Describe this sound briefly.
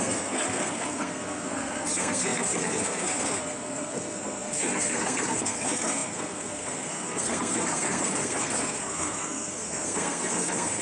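Corrugated-board carton machinery running.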